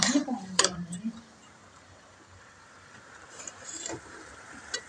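A metal spoon stirring grated carrots in a large metal cooking pot, with a sharp clink against the pot about a second in, then a faint steady hiss and a few light scrapes and taps near the end.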